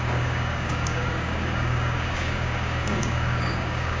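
Room tone: a steady low hum with an even hiss, and a few faint, short clicks about a second in and again around three seconds in.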